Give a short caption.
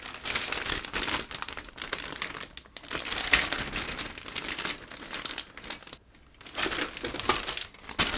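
Clear plastic bags holding plastic model-kit sprues crinkling and rustling in irregular bursts as they are handled.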